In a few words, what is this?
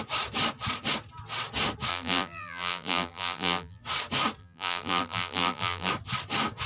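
hand saw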